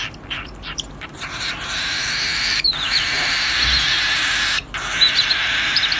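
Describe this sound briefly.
Lutino cockatiels calling.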